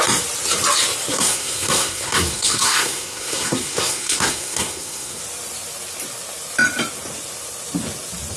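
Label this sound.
stirring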